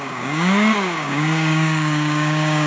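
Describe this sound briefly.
Two-stroke chainsaw cutting into wood while carving a log.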